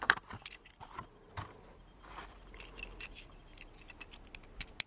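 Clear plastic blister packaging of a Hot Wheels car being handled and the toy pulled from it: light crinkling and scattered clicks of stiff plastic, with a sharp click near the end.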